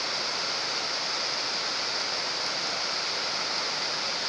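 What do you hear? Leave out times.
Steady rain falling on the surface of a pond, an even hiss.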